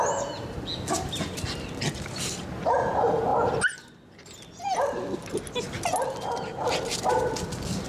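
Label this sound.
dog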